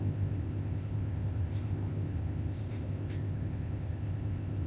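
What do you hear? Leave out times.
A steady low mechanical hum.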